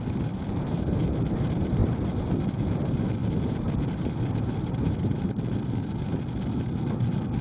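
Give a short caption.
Steady rush of wind buffeting the microphone of a camera on a moving bicycle, mixed with road and traffic noise, with no pauses.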